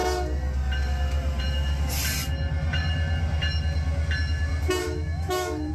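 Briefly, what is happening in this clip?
Diesel locomotive of the Canadian Pacific Holiday Train rolling past close by, its engine a deep pulsing rumble.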